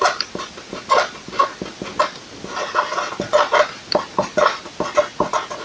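Felt-tip marker squeaking and scratching across paper in quick, short, irregular strokes as a few words are handwritten.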